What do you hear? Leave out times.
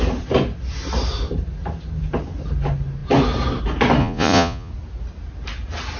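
Scattered light clicks and knocks of a motorcycle's plastic rear number plate and its fasteners being undone and handled.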